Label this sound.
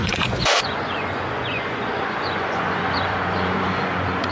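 birds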